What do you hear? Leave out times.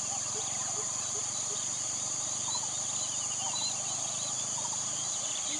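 Steady high-pitched drone of insects in a grassy field.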